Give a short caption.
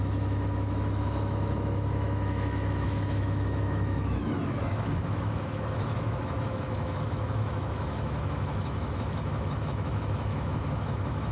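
Semi-truck diesel engine running under load while the side-dump trailer tips its load of gravel.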